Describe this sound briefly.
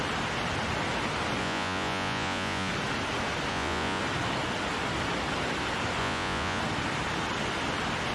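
Water cascading over a waterfall of stepped rock ledges: a steady, unbroken rushing hiss.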